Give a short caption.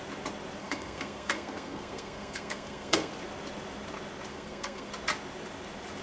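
Screwdriver driving screws into a steel PC case's drive bay to fasten a DVD drive: irregular small metal clicks and taps.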